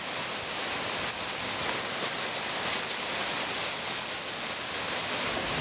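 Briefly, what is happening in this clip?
Heavy rain pouring down onto a paved street and sidewalk, a loud, steady hiss of downpour.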